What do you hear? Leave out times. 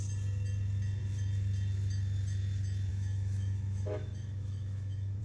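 Freight train of flatcars loaded with containers rolling past.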